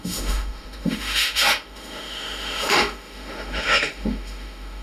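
A steel ruler and hand being worked over an MDF board: several short rubbing scrapes and one sharp knock about three seconds in.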